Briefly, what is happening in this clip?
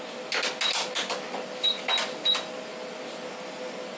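Ultrasound machine console keys clicking irregularly as measurements are set, with a few short high beeps, over a steady faint hum.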